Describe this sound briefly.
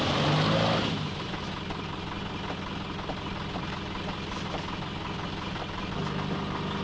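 A motor vehicle's engine idling steadily.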